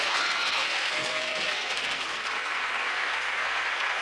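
A crowd clapping and applauding steadily, with a few voices calling out over it in the first couple of seconds.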